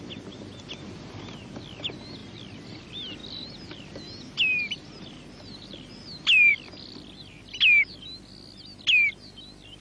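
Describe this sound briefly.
Wild birds calling over open country: a busy run of short chirps and whistles.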